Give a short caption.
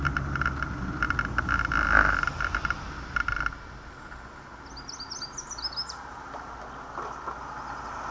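Motorcycle riding noise picked up by a bike-mounted camera: a steady engine-and-wind drone with a rapid flutter and low rumble.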